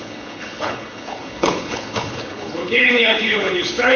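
A few short thumps and slaps of bodies, hands and feet on the dojo's foam mats as an aikido technique is demonstrated; the loudest comes about one and a half seconds in. Near the end a man's voice sounds for about a second.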